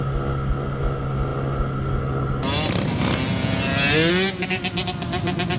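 Mini-bike motorcycle engines running: a steady engine note, then a cut to louder riding noise with an engine revving up about three and a half seconds in, followed by a rapid run of regular pulses near the end.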